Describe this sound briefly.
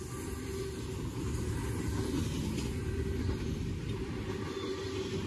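A train passing close by: a steady, loud rumble of its wheels on the rails.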